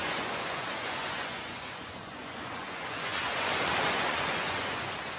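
Ocean surf washing and breaking, swelling to a peak about three and a half seconds in and then easing off.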